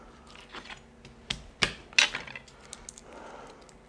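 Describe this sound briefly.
Papery skins being peeled and pulled off crushed garlic cloves by hand, with soft crinkling and light taps of cloves on the cutting board.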